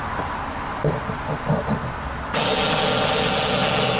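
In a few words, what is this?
cordless screwdriver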